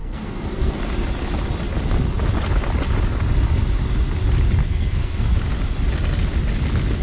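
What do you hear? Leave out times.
Wind rumbling on the microphone of a camera riding along on a mountain bike, with tyre and trail noise and small rattles and clicks from the bike.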